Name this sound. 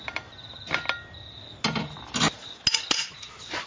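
ratchet wrench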